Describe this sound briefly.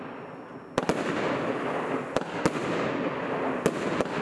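Asahi, a 30 mm, 19-shot consumer firework cake, firing.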